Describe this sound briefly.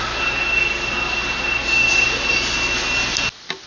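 Convenience store ambience.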